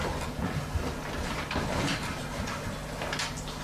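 Meeting-room background between speakers: a few scattered soft knocks and rustles over a steady low hum.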